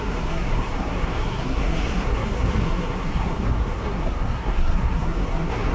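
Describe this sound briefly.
Steady rush of wind and road noise from a Rover 25 GTi cruising at speed, with wind buffeting the phone's microphone as it is held out of the open window.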